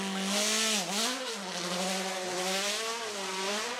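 Racing car engine held at high, steady revs, with a brief dip and rise in pitch about a second in.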